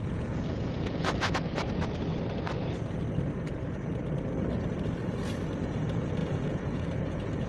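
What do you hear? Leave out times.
Road and wind noise inside a moving car.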